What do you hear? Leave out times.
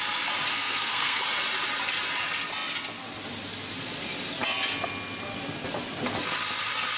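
Vibratory bowl feeder running, a continuous dense metallic rattle of hex-head screws with washers jostling and clinking in the vibrating bowl, easing briefly a few times.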